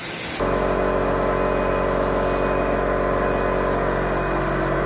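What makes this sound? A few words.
spray gun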